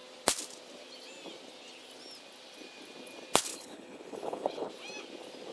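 Two shots from a CZ 455 rimfire rifle in .17 HMR (Hornady Magnum Rimfire), about three seconds apart, fired at a 100-metre target and heard from the target end. Small birds chirp faintly between and after them.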